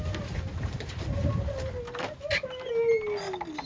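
A person's voice singing one long held note that wavers and then slides down in pitch near the end, with a few light knocks behind it.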